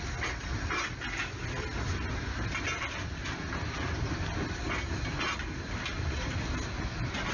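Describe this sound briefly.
Cab noise of a moving steam locomotive: a steady heavy rumble with frequent irregular clanks and knocks throughout.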